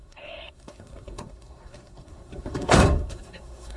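A car door slams shut about two and a half seconds in: one loud thunk, with fainter small knocks and scuffs before it.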